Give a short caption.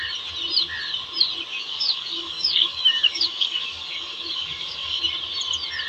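A large flock of young chicks peeping continuously in a dense, high-pitched chorus, with a few lower calls now and then.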